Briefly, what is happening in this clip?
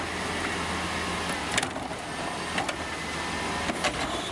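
Heil garbage truck with a Curotto Can arm, its engine running with a steady low drone.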